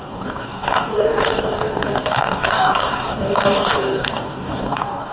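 Plastic 3x3 Rubik's cube being turned by hand: an irregular run of sharp clicks and clacks as its layers are twisted round through a solving algorithm.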